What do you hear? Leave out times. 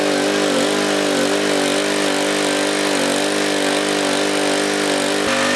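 Small gasoline engine driving the recirculating highbanker's water pump, running steadily with its freshly rebuilt carburetor, along with the rush of water through the plastic cyclone.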